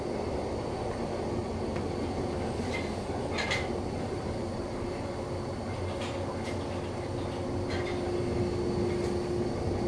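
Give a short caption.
Interior of a 1972 Stock London Underground car running between stations.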